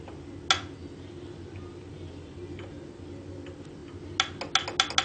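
Sharp metal clicks from a Hendey lathe's change gears as a gloved hand works them on their shafts: one click at the start and another about half a second in, then a quick run of about ten clicks near the end. A steady low hum runs underneath.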